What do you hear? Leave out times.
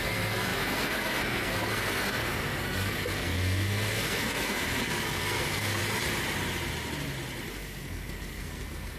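Diesel engines of a JCB backhoe loader and a log-laden Shaktiman truck running and revving hard, their pitch rising and falling repeatedly, as they strain to free the truck bogged down in deep mud.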